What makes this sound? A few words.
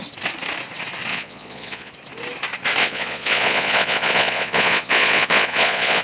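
knife chopping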